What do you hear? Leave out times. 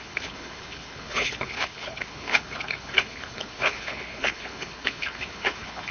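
Close-miked chewing of black bean noodles (jajangmyeon) and dumplings: many short wet mouth clicks and smacks at an uneven pace.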